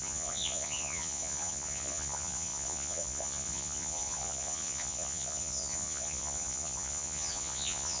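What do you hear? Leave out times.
Free-range chickens foraging.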